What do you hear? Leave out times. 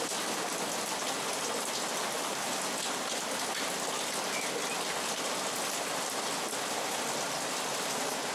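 Steady rain falling on a garden, with scattered sharp taps of single drops close by.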